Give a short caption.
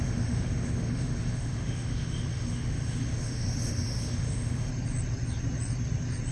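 Dusk outdoor ambience: a steady low rumble, with insects chirping faintly high above it in an even rhythm.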